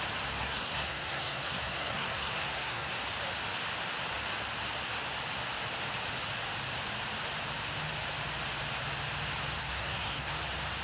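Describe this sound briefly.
Steady, even outdoor background hiss, with a faint low rumble coming and going underneath.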